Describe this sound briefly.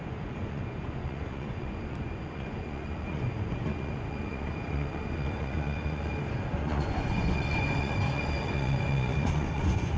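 Two coupled Siemens S70 light rail trains, one towing the other, rolling slowly closer, their low running rumble growing steadily louder.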